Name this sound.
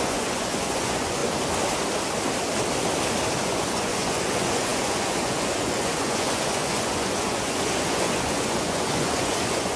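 waterfall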